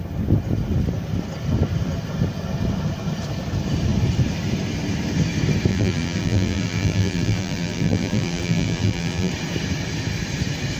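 Passenger train hauled by an electric locomotive passing close by: wheels rumbling steadily on the rails, with a higher rolling hiss building about three and a half seconds in as the coaches go past.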